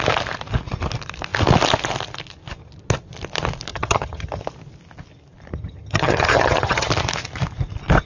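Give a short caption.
Dry, hardened clay shaped like crusty bread cracking and crinkling as hands tear and squeeze it apart.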